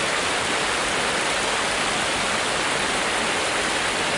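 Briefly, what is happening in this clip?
Water falling over a small cascade in a stream: a steady, even rush of splashing water.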